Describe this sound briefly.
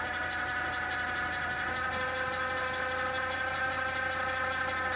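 Massey Ferguson 9500 tractor engine and hydraulic auger drive running steadily as the tractor-mounted auger bores into the ground, with a strong pitched whine.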